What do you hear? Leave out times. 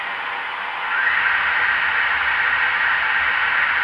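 Steady rush of air and fan noise on the flight deck of a powered-up Boeing 777.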